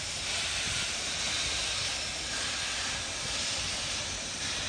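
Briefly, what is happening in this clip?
Steam locomotive venting steam with a loud, continuous hiss that swells and eases in uneven waves.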